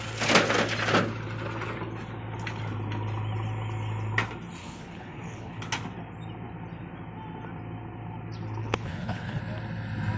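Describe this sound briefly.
Diesel engines of tractors and a JCB backhoe loader running with a steady low hum, with scattered knocks and clanks.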